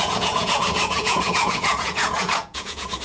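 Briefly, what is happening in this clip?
Hand saw cutting through a wooden bar with fast, even back-and-forth strokes.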